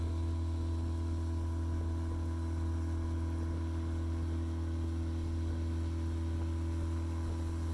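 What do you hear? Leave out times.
Small boat's outboard motor running at steady cruising speed, a loud even hum with a strong low drone.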